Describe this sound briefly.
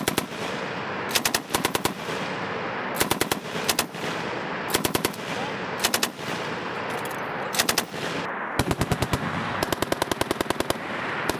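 Several M240 belt-fed 7.62 mm machine guns firing short bursts on a range, one burst after another and often overlapping as more than one gun fires at once.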